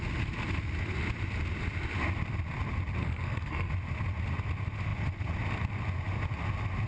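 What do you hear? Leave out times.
Inside the cabin of a Pilatus Porter jump plane the engine's steady drone is muffled.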